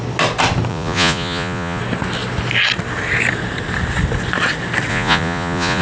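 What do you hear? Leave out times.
Cats licking and nibbling dried catnip off tiles close to the microphone: irregular clicks, scrapes and crackles.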